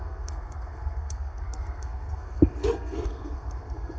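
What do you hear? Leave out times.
Small wood fire in a tin-can hobo stove, crackling with sparse, faint pops over a steady low rumble.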